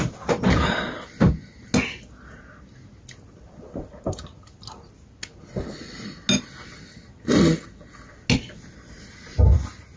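Close-up eating sounds: a mouthful of couscous being chewed between scattered clicks and taps of a metal spoon, with a few breaths. A sharp click about two-thirds through is the loudest sound, and a low thump comes near the end.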